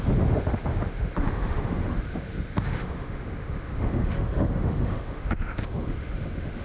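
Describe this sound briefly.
Wind buffeting the camera microphone, loud and gusty, rising and falling throughout.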